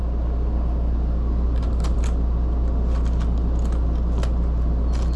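Light clicks and rattles of a clear plastic tackle box and the lures in it being handled, several from about two seconds in, over a steady low hum.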